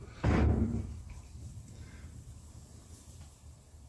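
A single dull knock about half a second in, handling noise as the pistol and trigger gauge are set in place against the wooden bench, then a low rumble.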